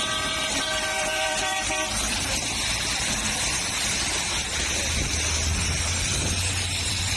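A vehicle horn sounds once for about two seconds at the start, over a steady rush of heavy rain and traffic on a wet road.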